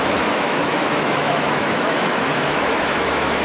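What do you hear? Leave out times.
Steady, even rushing noise with no separate events in it.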